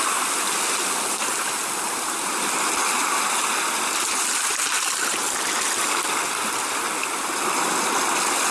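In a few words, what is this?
car wind noise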